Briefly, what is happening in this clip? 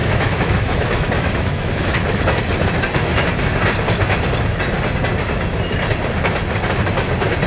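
Long string of Herzog open-top rock cars rolling past at steady speed: a continuous rumble of steel wheels on rail, with clickety-clack over the rail joints.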